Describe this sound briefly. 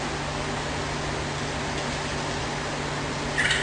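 A steady rushing noise with a low hum.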